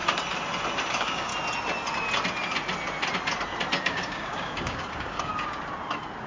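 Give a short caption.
Ilyushin Il-14T's Shvetsov ASh-82T radial engine being cold-cranked by its starter with no ignition, the propeller turning over: a steady high starter whine over a dense clatter of mechanical clicks.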